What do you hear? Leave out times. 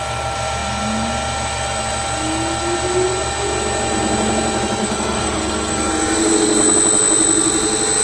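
An electric motor driven by an Allen-Bradley PowerFlex 70 variable-frequency drive accelerates under test.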